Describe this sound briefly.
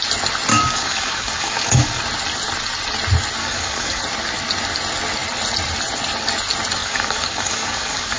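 Chicken keema pakoras deep-frying in hot oil in a pan: a steady sizzle with scattered small pops while more pakoras are added by hand.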